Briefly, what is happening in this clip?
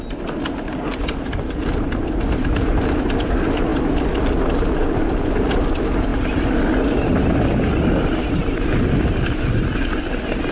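Mountain bike riding fast down a dirt trail: a steady rush of knobby tyres on hardpack and wind noise.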